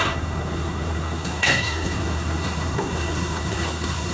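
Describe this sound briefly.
Chopped vegetables sizzling as they sauté in a frying pan, stirred with a wooden spatula. A few sharp knocks of the spatula against the pan stand out.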